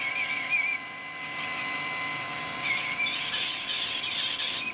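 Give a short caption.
Metal lathe running and turning a part, plausibly the motorcycle gearbox shifting drum being machined down, with a steady whine and a high wavering squeal from the cutting tool that comes and goes.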